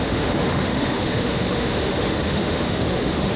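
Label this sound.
stream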